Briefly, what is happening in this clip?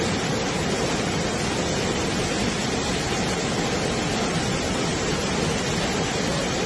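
Rushing floodwater.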